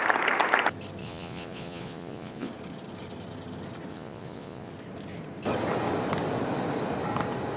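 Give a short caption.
Crowd applauding.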